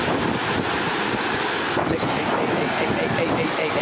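Steady rush of a fast-flowing river, with wind buffeting the microphone. A single sharp click about halfway through.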